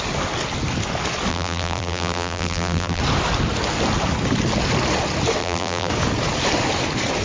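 Wind buffeting the microphone, a steady rushing noise, with small waves lapping against a rocky lakeshore.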